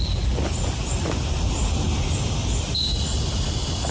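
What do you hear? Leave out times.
Insects droning steadily in a high band that starts, shifts and swells a few times, with a bird giving three short down-slurred calls.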